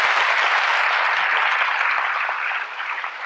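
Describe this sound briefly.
Audience applauding.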